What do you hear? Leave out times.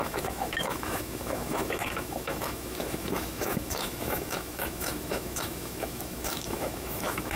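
A person chewing a mouthful of spicy raw gizzard shad salad with crunchy raw vegetables, close to a clip-on microphone. It comes as a run of irregular small crunches and wet mouth clicks.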